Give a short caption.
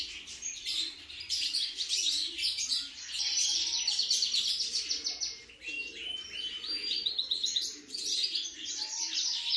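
Many small birds chirping and twittering without pause, with quick repeated trills and some lower calls underneath.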